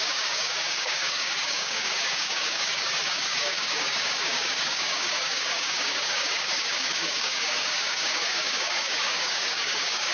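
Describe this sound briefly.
Steady rain falling on tree foliage.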